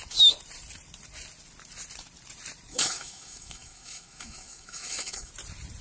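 Two sharp cracks about two and a half seconds apart, the rams butting heads, over the faint sound of the flock moving on grass.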